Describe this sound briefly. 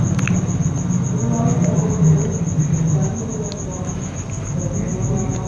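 Steady high-pitched insect trill, pulsing evenly without a break.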